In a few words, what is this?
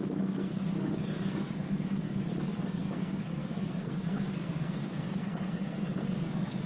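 vehicle engine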